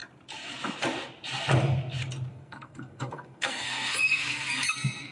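Brushless cordless drill/driver running in two bursts, driving long screws into a threaded metal mounting bracket to tighten them. The second run's whine falls in pitch as the motor stops.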